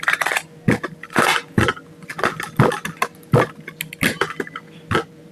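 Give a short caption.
Small hard plastic boxes being handled, picked up and set down: a run of sharp clicks and knocks.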